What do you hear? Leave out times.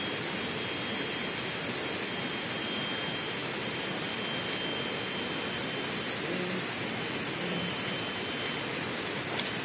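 Steady rushing background noise with a thin, very high whine over it that breaks off a few times.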